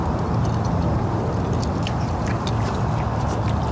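A tiger chewing meat at close range: scattered wet clicks and smacks of its jaws over a steady low hum.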